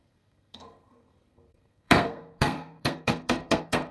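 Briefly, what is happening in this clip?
A hammer striking a socket used as a drift, driving a new steering-head bearing race into a motorcycle frame: two single blows.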